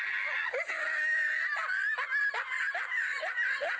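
High-pitched, shrill laughter, coming in quick repeated bursts of about two to three a second.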